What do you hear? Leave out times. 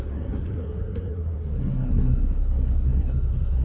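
Truck engine idling steadily, heard from inside the cab of a log truck that is being loaded.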